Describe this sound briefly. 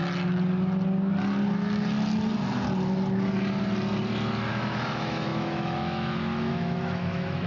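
Racing car engines on track at full throttle, several at once, their notes climbing in pitch through the gears and dropping as cars pass.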